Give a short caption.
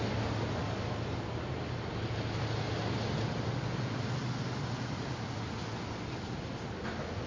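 Miniature amusement-park train running, heard from a rear passenger car: a steady low drone with a rolling rumble.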